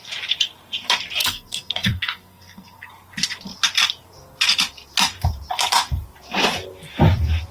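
Hands working a Reximex Myth PCP air rifle at the bench: a run of irregular clicks, taps and rustles from its action, with sharper clicks about five and six seconds in. No shot is fired.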